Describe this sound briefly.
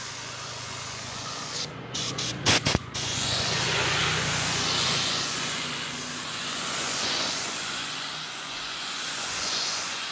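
Gravity-feed spray gun hissing as compressed air sprays white paint onto a bus's side panel.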